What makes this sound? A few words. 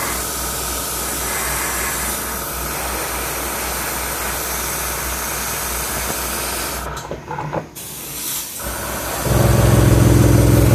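airbrush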